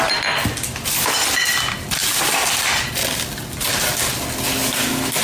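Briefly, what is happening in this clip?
Dishes and kitchenware knocking and clattering as they are handled and set down: a string of irregular thuds and clinks.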